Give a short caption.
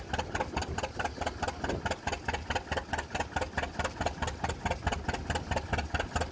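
John Deere A two-cylinder tractor engine running steadily under load, belted to a Baker fan, with an even, rapid, rhythmic exhaust beat. It is being run in on the load after recent engine work.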